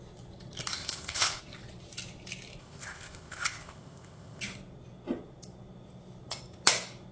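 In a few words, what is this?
egg cracking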